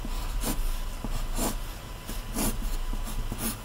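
Pencil sketching on paper: faint scratchy strokes, the stronger ones coming about once a second.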